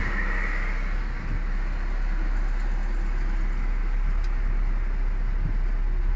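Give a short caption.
2004 BMW X5 being driven on a test drive after a fresh transmission fluid and filter change, heard from inside the cabin: a steady low engine and road rumble.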